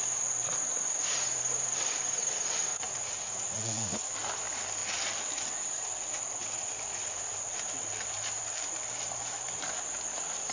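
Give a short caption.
Insects chirring in a steady high-pitched drone, with scattered light taps and ticks.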